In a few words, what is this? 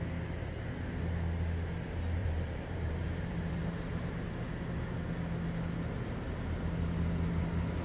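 passenger train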